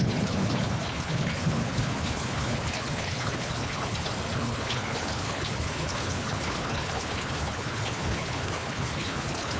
Prospect Heights, IL, USA - Rolling thunderstorms over the northern prairies
Another rainstorm during one of the wettest springs on record in the Midwest. Flooding imminent near major rivers.
Cook County, Illinois, United States of America, May 2013